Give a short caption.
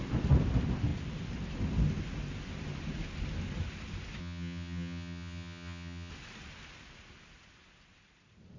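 Thunderstorm with steady rain.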